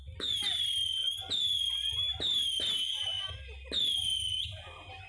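Whistling fireworks going off in quick succession: about five shrill whistles, each starting with a sharp pop and sliding slightly down in pitch over half a second to a second.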